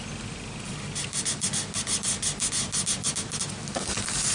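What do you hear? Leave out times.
Felt tip of a Stampin' Blends alcohol marker scratching across cardstock in bursts of quick short strokes, with short pauses between the bursts, as small areas are coloured in.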